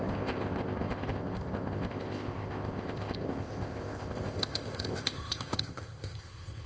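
Wind rushing over a bicycle-mounted camera's microphone while riding, easing off a little over halfway through. Just before it eases, a short run of sharp clicks.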